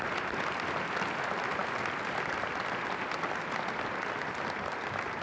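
Large audience applauding steadily, a dense patter of many hands clapping, welcoming a speaker to the stage.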